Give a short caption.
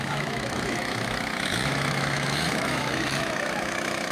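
A longtail boat's engine running steadily, an unbroken drone with a wavering higher whine.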